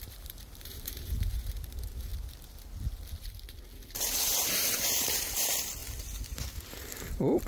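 Footsteps crunching and rustling through dry leaf litter, starting suddenly about three and a half seconds in after a quiet stretch.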